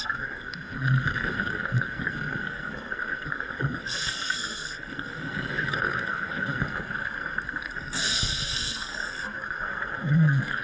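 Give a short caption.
A scuba diver breathing through a regulator underwater.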